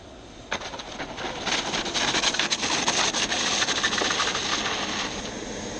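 RC model jet landing on the asphalt runway with its right landing gear failed: a rushing jet noise with rapid crackle starts abruptly about half a second in, is loudest in the middle and cuts off suddenly.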